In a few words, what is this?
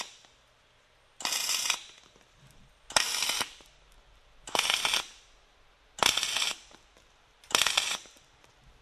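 welding arc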